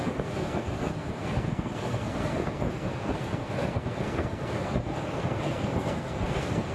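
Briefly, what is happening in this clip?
Train running over a steel truss railway bridge, heard from its open doorway: a steady rumble of wheels on the rails with a rapid, irregular clatter.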